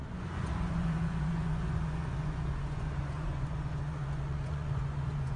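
Cabin noise inside a moving 1980 Volvo 240 at highway speed: a steady engine drone with road and wind noise, getting a little louder about half a second in.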